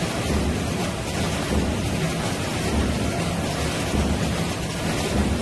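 Pail-bottom making press line running, giving a steady loud machine noise with a regular low pulse about twice a second, in time with the press cycling.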